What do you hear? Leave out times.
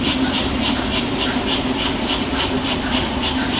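Märklin H0 model freight wagons rolling past on metal track.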